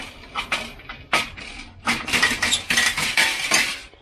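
Metal car parts clinking and rattling as they are handled, with a quick run of knocks and clinks about two seconds in.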